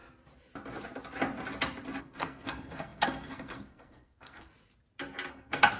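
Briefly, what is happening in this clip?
Tools working on snow blower bolts and parts: clicks, rattles and a run of rapid mechanical ticking.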